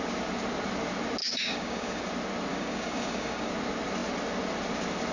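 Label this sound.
clicker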